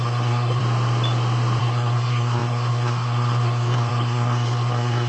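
Steady low hum under an even background hiss, unchanging throughout, with no other sound.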